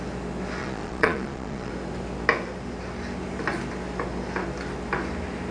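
Light, scattered clicks and taps, about six of them with the loudest about two and a half seconds in, as a silicone spatula works around the edge of a glass cake plate that is being turned by hand. A steady low hum runs underneath.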